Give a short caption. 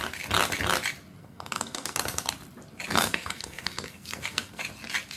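Spoon stirring a thick batter of crushed chocolate sandwich cookies and milk in a glass bowl: rapid clicking and scraping against the glass.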